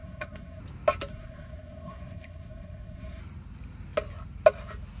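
Plastic serving spoon knocking against a pan and plastic plates while peas are spooned out: a few short sharp clicks, a loud one about a second in and two more near the end.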